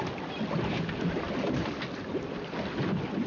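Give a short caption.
Choppy water slapping against a drifting boat's hull, with wind on the microphone and irregular short knocks.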